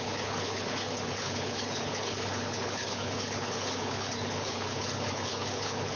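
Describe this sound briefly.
Farm tractor engine running steadily at a constant speed, a loud even drone with no change in pace.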